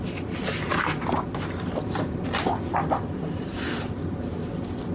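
Paper pages of a spiral-bound coloring book being turned by hand: several short rustles and swishes, the loudest about a second in, and a brief hiss near the end.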